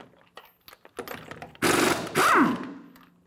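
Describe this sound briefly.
Pneumatic impact wrench removing wheel lug nuts one at a time.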